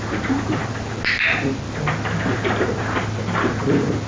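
Two sharp clicks in quick succession about a second in, the press-and-release of a dog-training clicker marking the dog's move. Around them, faint soft scuffing of a small dog moving about on a tiled floor.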